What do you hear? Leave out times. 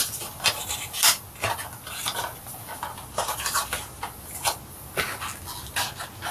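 Small glass essential-oil bottles and their cardboard box being handled: scattered clicks and taps, with rustling of cardboard and packaging.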